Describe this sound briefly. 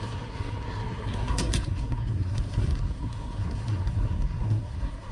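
Steady low rumble of wind and road noise from riding a bicycle along a road, swelling a few times, with a few faint clicks.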